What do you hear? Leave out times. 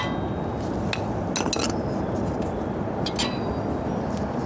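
Worn front brake pads of a 1997 Nissan Maxima being pulled out of the caliper bracket.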